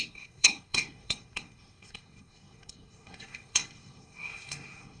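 Forks clinking and scraping on plates as people eat: five quick clinks in the first second and a half, then scattered faint ones and one more sharp clink near four seconds in.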